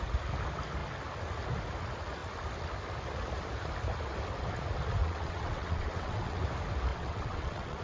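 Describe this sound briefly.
Fast-flowing creek water rushing steadily over a rocky bed.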